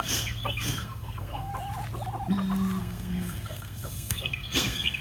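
Backyard chickens clucking and calling, with one longer low call about halfway through and a quick run of high, falling chirps near the end, over a faint steady low hum.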